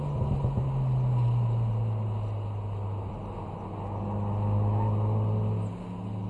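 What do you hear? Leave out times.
Ford Focus RS's 2.3-litre turbocharged four-cylinder engine running hard at track speed, heard from inside the cabin. Its note rises and falls several times as the driver goes on and off the throttle.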